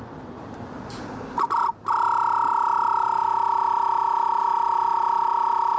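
Audew 12V twin-cylinder tire inflator switching on about two seconds in, with a brief stutter before it catches, then running steadily with a loud, even whine while pumping up a motorcycle tire.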